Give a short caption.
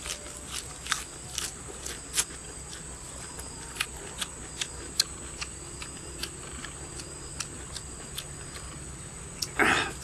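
Close-up mouth sounds of a man eating raw food with his fingers.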